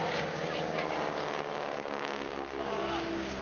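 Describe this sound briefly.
Two Boeing Stearman biplanes' radial engines droning together in a display pass.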